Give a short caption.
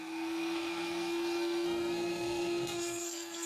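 Handheld Dremel rotary tool with a sandpaper drum, running with a steady whine while sanding a 3D-printed plastic fidget spinner to smooth its rough edges and bearing holes. A rasping grind comes and goes as the drum touches the plastic.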